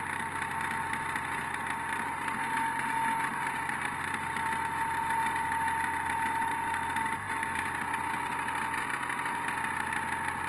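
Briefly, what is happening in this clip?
Electric drive of an RC harbour boat, its 380-size brushed motors running with a steady high whine.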